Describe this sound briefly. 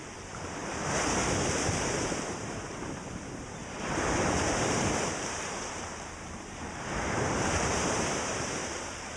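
Small waves breaking and washing up a pebbly beach.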